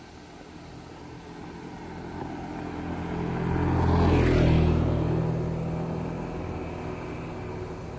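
Small automatic motor scooter passing close by, its engine and tyres growing louder to a peak about four and a half seconds in, then fading as it goes away.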